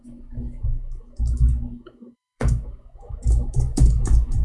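Irregular clicking and tapping of a computer mouse and keyboard while a website is searched. The sound cuts out completely for a moment a little past halfway.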